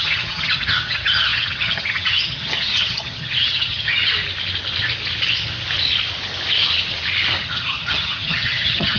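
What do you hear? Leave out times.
Small birds chirping continuously in a dense chorus of short, high calls, over a low steady hum.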